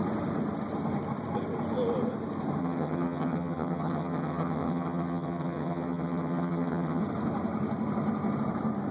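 A boat's engine idling steadily with a low, even hum.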